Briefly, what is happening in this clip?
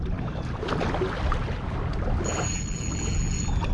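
Lake water lapping against a rocky shoreline, with wind rumbling on the microphone.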